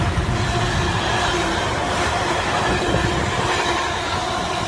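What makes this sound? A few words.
freight train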